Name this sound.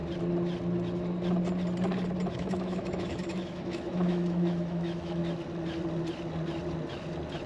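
motor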